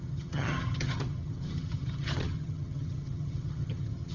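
Thin Bible pages being leafed through by hand: a few short papery rustles and a light tap about two and a half seconds in, over a steady low electrical hum.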